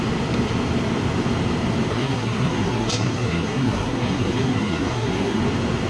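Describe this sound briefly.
Steady low mechanical drone running unchanged.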